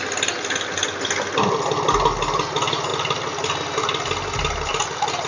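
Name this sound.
engine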